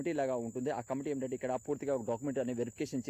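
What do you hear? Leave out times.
A man's voice talking continuously, with a thin steady high-pitched whine running underneath.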